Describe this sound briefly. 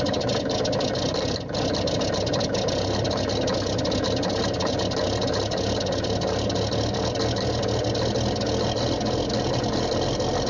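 Large diesel engine of a wheeled landfill compactor running cold, with heavy black smoke from its stack.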